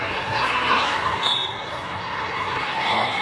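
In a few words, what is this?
volleyball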